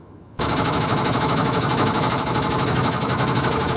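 Air-over-hydraulic bottle jack's air pump chattering rapidly at about fifteen strokes a second as it jacks up under a pickup truck's frame. It starts about half a second in.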